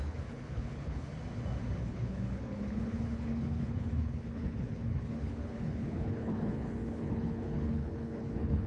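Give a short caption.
Hong Kong Light Rail Phase III car heard from on board while running, a steady low rumble of wheels on track.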